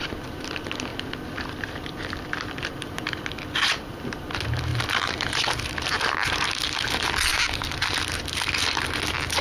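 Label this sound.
plastic wrapper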